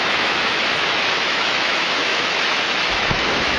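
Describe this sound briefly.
Ocean surf breaking and washing up a sandy beach: a steady, unbroken rush of noise.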